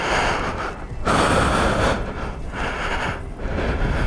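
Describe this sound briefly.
A person breathing hard and fast.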